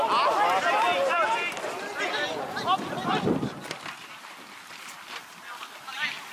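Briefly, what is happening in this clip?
Shouting and calling from footballers on the pitch, several indistinct voices overlapping.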